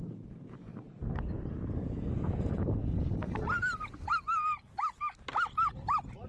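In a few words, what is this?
dog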